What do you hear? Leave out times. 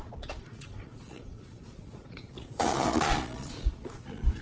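Close-up eating sounds: a person chewing and biting meat off a chicken drumstick held in the hands, with small clicks and clinks of dishes.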